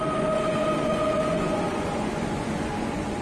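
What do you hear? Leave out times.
Pesa Elf electric multiple unit at the platform, its electrical equipment giving a steady whine over a low hum.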